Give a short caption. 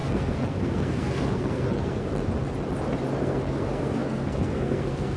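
Boat engine running with a steady low drone, mixed with wind on the microphone and the rush of open sea.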